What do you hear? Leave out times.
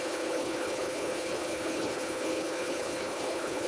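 Bosch electric pressure washer running, its motor humming steadily under the hiss of the water jet.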